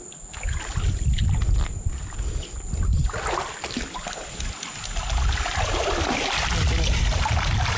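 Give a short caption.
Shrimping cast net being hauled out of the water onto rocks.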